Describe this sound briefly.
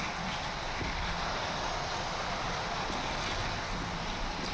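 Die-cast Hot Wheels cars running down orange plastic track: a steady rolling rumble with a few light clicks.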